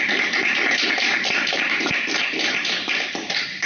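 A small audience applauding, many hands clapping out of step, dying away near the end.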